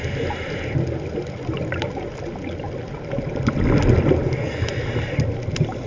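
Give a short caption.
Scuba diver's regulator breathing heard underwater through a camera housing.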